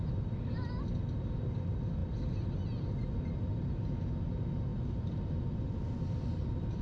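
Steady low engine and road rumble of a moving vehicle, heard from inside the cabin.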